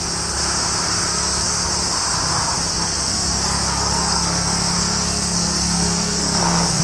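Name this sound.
insects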